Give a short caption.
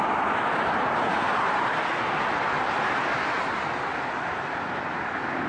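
Boeing 777-300ER's two GE90 turbofans running at taxi power.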